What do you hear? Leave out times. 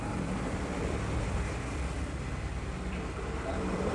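Hot-air rework station blowing steadily with an even rushing hiss, its airflow set at 1.5, heating a charging IC on a phone logic board to melt the solder and lift the chip off.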